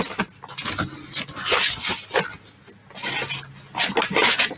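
Sheets of coffee-dyed paper being handled and slid against one another: a string of short, irregular rustles and scrapes.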